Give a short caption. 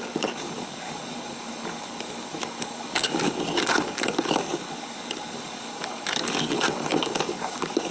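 A press-mounted multi-prong pricking iron punching stitching holes along a strap.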